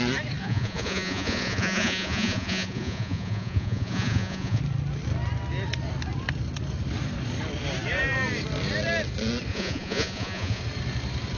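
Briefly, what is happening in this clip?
Small youth dirt bike engine running steadily as it is ridden around, with people talking in the background.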